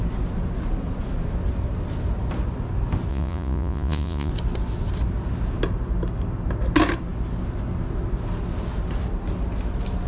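A plastic card key dropped into a card key return box gives one sharp clatter about six and a half seconds in, after a few light clicks. Under it runs a steady low rumble.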